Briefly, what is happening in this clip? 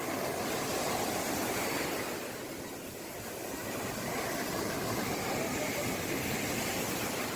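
Small waves breaking and washing over the sand in the shallows.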